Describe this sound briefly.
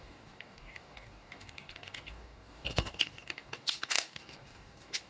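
Plastic lampholder being screwed and fitted by hand into a plastic cable channel.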